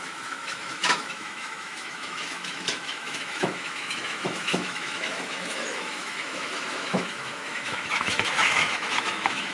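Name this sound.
model railway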